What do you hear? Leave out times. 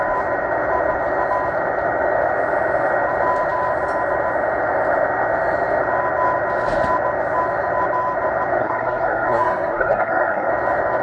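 Morse code from the M12 number station, received in upper sideband on a Tecsun H-501x portable shortwave radio: a tone near 1 kHz keyed on and off in dots and dashes, weak under loud shortwave hiss. A thin steady whistle sits above it, with a few crackles of static.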